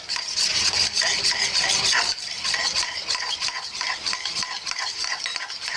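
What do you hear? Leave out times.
Eggs being whisked by hand with a metal utensil in a stainless steel bowl: quick clicking strokes against the steel.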